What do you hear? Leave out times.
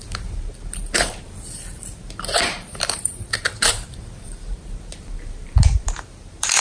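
Hard plastic toy containers handled and opened.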